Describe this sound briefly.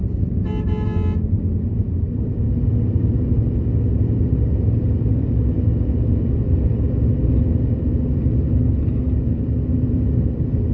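Air-conditioned coach bus running on the road with a steady low engine and road rumble.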